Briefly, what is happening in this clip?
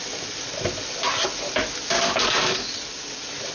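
Chicken frying in a pan with a steady sizzle, overlaid by intermittent knocks and clatters as cut red potato pieces are scraped off a plastic cutting board into a plastic bowl.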